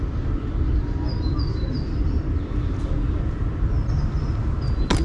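Small birds chirping in short, high notes over a steady low rumble, with one sharp click near the end.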